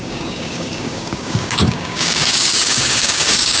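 Smoked sausage links and pork patties sizzling on a hot Blackstone tabletop griddle, a steady hiss that starts suddenly about halfway through. Before it, low quiet with a couple of light clicks.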